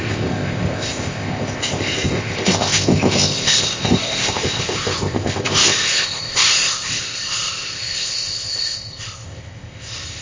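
Amtrak passenger cars rolling past at speed, steel wheels rumbling on the rails with a high squeal from the wheels. The noise drops away about nine seconds in as the last car goes by.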